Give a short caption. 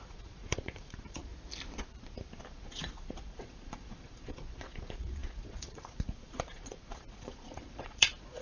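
Mouth sounds of chewing a sour glazed donut with whipped cream and blueberries: many soft wet clicks and smacks.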